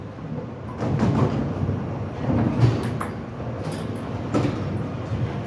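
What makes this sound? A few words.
bowling pins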